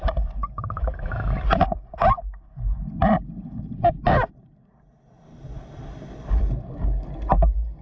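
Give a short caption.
Scuba regulator breathing heard underwater: a hiss on each inhale and a rush of exhaled bubbles, about three breaths in all.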